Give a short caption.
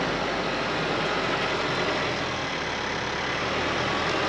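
Diesel engine of a TYM compact tractor running steadily as its front-loader grapple drags a log through sawdust. The engine note shifts a few times.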